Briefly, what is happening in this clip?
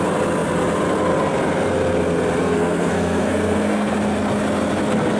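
Bobcat S650 skid steer's 74 hp turbo diesel engine running steadily at working throttle while the loader dumps and digs dirt.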